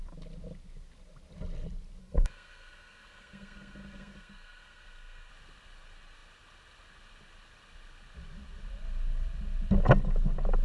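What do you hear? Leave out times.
Low rumble and frequent knocks from a rotomolded plastic fishing kayak (Jackson Kayak Coosa HD) as the angler shifts his weight and handles gear, picked up through a camera mounted on the hull.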